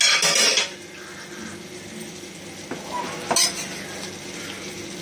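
Metal slotted spatula stirring cooked rice in a pressure cooker pot, scraping and clinking against the pot's sides. There is a burst of scraping in the first second and a single sharp clink about three and a half seconds in.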